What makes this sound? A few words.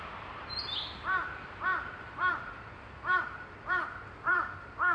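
birds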